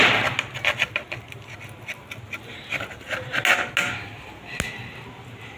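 Kitchen knife cutting through an omelette on a flat iron tawa, the blade scraping and clicking against the metal, with a few sharp knocks a little past the middle.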